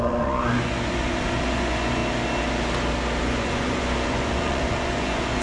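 Sliding table saw running steadily at speed. Near the end a higher hiss joins in as the blade begins cutting into a sheet of half-inch plywood.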